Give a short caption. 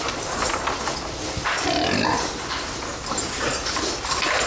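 Young fattening pigs in a pen grunting and snuffling in irregular short bursts.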